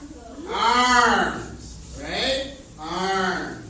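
A person's voice making three long, drawn-out calls, each rising and then falling in pitch; the first is the loudest and longest.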